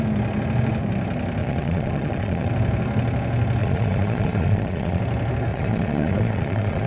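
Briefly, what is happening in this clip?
Kramer 5035 compact wheel loader's diesel engine running as the machine works and manoeuvres, its level rising and falling several times with the load.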